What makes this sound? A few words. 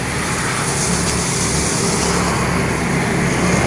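vehicle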